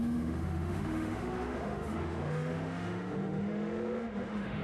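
Several stock-car V8 engines running on pit road, idling and revving, their pitches rising and falling against each other.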